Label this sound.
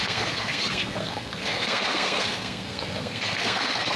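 water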